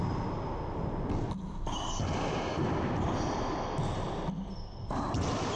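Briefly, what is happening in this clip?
Racquetball rally: repeated sharp pops of the hollow rubber ball off racquets and the walls, echoing in the enclosed court, with short high squeaks of sneakers on the hardwood floor.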